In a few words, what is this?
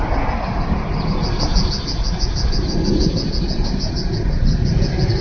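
cicadas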